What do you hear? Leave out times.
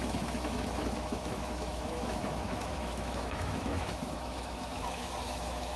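A small fishing boat's engine idling with a steady low hum, under the sound of water trickling and splashing.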